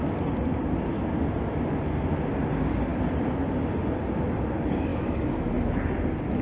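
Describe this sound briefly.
Steady low rumble of a moving escalator carrying a rider down.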